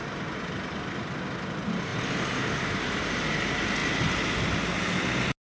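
Road traffic noise: a steady rumble of vehicles moving along a street, growing a little louder about two seconds in and cutting off suddenly near the end.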